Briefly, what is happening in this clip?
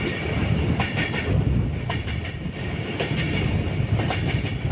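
Diesel locomotive 3013 running at speed, heard from its outside walkway.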